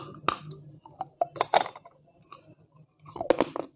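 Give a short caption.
Close-miked biting and crunchy chewing of a crumbly white block.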